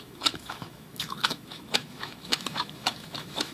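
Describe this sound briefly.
Close-up chewing of butter-cooked abalone: wet mouth sounds with many small sharp clicks and smacks, going on steadily.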